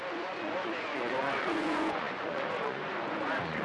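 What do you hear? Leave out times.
CB radio receiver on channel 28 picking up distant skip stations.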